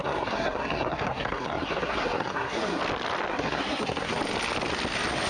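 Helicopter in flight, a steady engine and rotor noise heavily mixed with wind buffeting on the microphone, with a faint high whine in the second half. The sound cuts out for an instant near the end.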